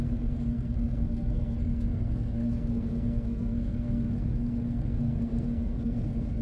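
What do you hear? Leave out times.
Steady low rumble of a vehicle driving on a wet road, heard from inside the cabin, with a constant hum over the road noise.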